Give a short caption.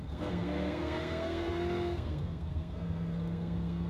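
1965 Ford Mustang's engine heard from inside the cabin, pulling hard under acceleration.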